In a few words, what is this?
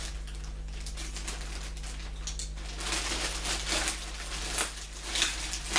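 plastic bag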